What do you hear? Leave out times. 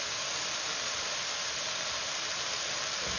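Chopped binahong (Madeira vine) leaves and stems sizzling steadily in a metal wok, left unstirred.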